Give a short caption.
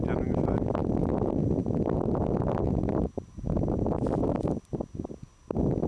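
Gusty wind buffeting the camera microphone: a loud, low rumble that rises and falls, dropping away briefly a few times between gusts.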